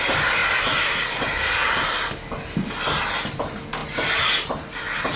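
Milking machine vacuum hissing as air is drawn in through a milker unit's teat cups while it is put on a cow. The hiss breaks off briefly about two seconds in and comes in shorter spells after that, over a faint steady hum and light clicking.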